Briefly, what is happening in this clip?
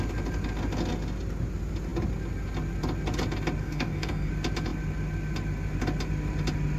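Diesel truck engine running steadily while a winch drags a stuck Isuzu NPR box truck forward over crushed rock.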